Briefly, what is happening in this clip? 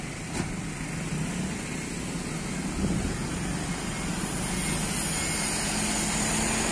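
Tour bus diesel engine running as a bus pulls out of the parking lot, getting gradually louder.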